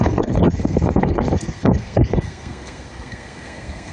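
Wind buffeting a phone's microphone outdoors, in irregular gusts for the first couple of seconds, then easing to a steadier low rumble.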